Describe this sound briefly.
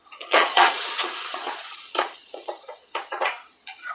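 Brentwood electric tortilla maker: a couple of light knocks.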